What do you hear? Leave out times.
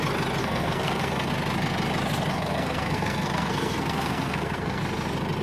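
An open-top UAZ-469 jeep's engine idling steadily.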